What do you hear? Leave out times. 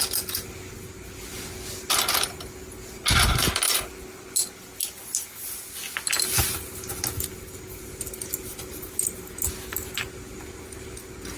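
Lego bricks being handled and snapped together: scattered small plastic clicks and brief rustles of pieces.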